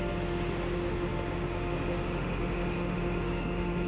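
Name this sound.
tractor engine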